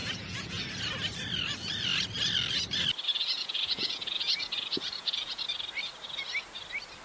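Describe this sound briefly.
A dense chorus of many wild birds chirping and calling over one another, in quick high notes and short whistles.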